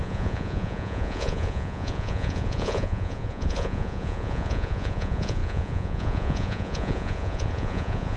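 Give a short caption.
Wind buffeting the microphone and tyre rumble from a bicycle ridden along a paved path, with scattered short clicks and rattles.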